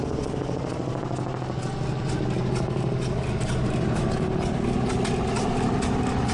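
An antique tractor engine running, with a fast, even firing beat that eases about one and a half seconds in into a steadier hum.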